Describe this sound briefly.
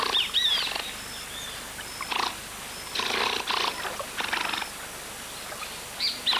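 A group of giant otters calling.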